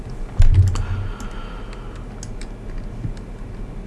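Scattered computer keyboard and mouse clicks at a desk, with one louder short low sound about half a second in.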